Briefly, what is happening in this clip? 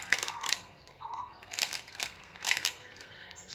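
Square-1 puzzle being turned fast by hand.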